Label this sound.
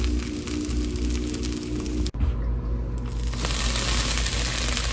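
frying pan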